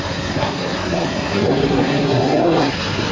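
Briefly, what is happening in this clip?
Motorcycle ridden slowly in street traffic, its engine running with steady road and wind noise on the rider's helmet camera.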